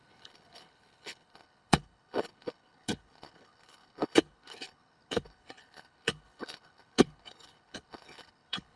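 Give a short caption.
Long iron digging bar driven into hard, dry soil again and again to loosen earth for a post hole.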